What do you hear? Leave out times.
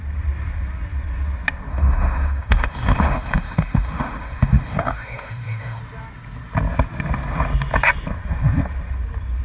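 Wind on the camera microphone of a tandem paraglider in flight: a steady low rumble.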